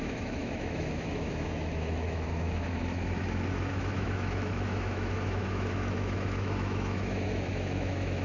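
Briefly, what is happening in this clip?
Tractor engine running steadily under load while it powers a wheat thresher, the engine's low hum mixed with the thresher's machinery noise.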